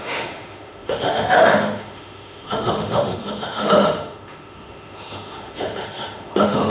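A man's voice making short wordless vocal sounds in irregular bursts, a second or two apart, as he signs: the voicing of a Deaf signer, not spoken words.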